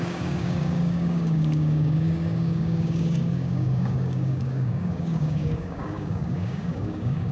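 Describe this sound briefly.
Jet ski engines running at speed, their pitch rising and falling as the riders throttle and turn, with the hiss of thrown spray.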